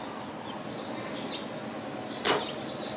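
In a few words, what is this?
birds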